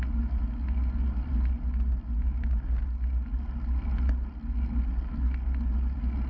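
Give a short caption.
Wind rushing over the microphone of a bike-mounted GoPro riding at about 30 km/h, a steady low rumble, with a few sharp clicks or knocks now and then.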